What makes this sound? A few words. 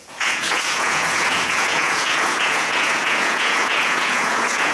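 audience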